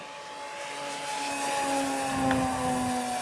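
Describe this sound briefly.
Twin-engine radio-controlled model warbird flying past.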